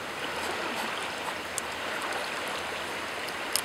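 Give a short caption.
Steady rushing background noise, like running water, with faint scattered small clicks.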